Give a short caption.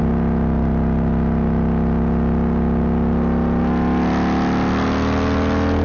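Harley-Davidson Iron 1200 Sportster's air-cooled V-twin running through a Cobra El Diablo 2-into-1 exhaust at highway cruising speed, with wind and road noise.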